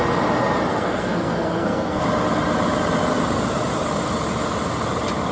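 A DAF CF multi-axle tipper truck's diesel engine running steadily.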